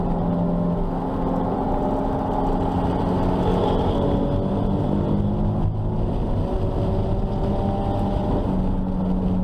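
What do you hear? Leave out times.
Nissan 370Z's 3.7-litre V6, heard from inside the cabin, running hard on track. Its pitch climbs slowly through long pulls and drops back at gear changes.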